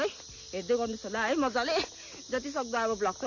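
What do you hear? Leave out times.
A woman talking over a steady, high-pitched insect chorus.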